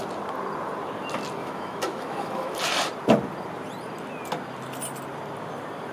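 The trunk lid of a 1938 Buick Special being lowered and shut: a few light clicks and a rattle, then one solid thump a little over three seconds in as it latches, and a faint click afterwards.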